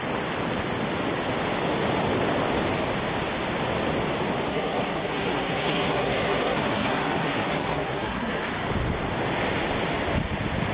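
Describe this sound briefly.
Surf breaking on a stony beach and rocks.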